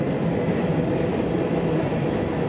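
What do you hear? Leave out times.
Freight train led by EMD SD40-2 diesel locomotives passing.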